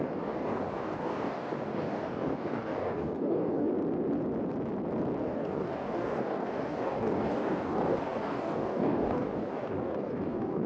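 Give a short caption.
Air rushing over the onboard camera of a 3 m Ka8b scale model glider in flight.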